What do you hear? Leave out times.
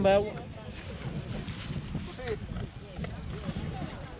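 Wind buffeting the microphone, a steady low rumble throughout.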